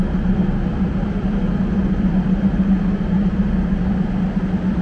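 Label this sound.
train engine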